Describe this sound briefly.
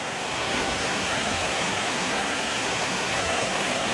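Small waterfall pouring into a stream pool: a steady, loud rush of water from a stream running high and fast after weeks of rain.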